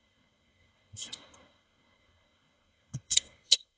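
Computer mouse clicking: a quick pair of sharp clicks about a second in, then three more near the end.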